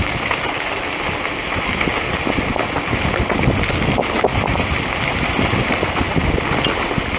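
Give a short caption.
Caloi bicycle rolling along an unpaved dirt road: steady tyre noise on the gravel with scattered small rattles and clicks, a few louder bumps, and wind on the microphone.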